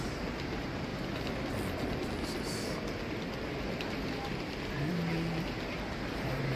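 Steady traffic noise from cars running and idling, with brief snatches of people's voices in the second half.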